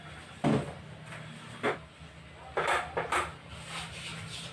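A few sharp knocks and clatters, the loudest about half a second in, then a smaller one and a quick run of clatters a second or so later, over a steady low hum.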